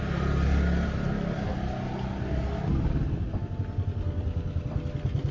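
Small motorcycle engines passing close by in a narrow street: a motorcycle-sidecar tricycle and a scooter. A fast, pulsing engine note is loudest in the second half, over a steady street hum.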